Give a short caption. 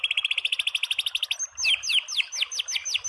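White-rumped shama singing in quick phrases: buzzy trills, fast runs of repeated notes ('tembakan') and short rising whistles, over a steady background hiss.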